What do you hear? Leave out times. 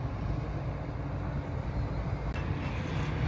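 Excavator's diesel engine idling steadily while its hydraulic breaker is being changed, with a few sharp metal knocks from work on the attachment's mounting pins.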